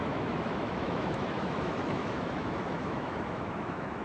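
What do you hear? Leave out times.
Surf washing onto a sandy beach mixed with wind on the microphone.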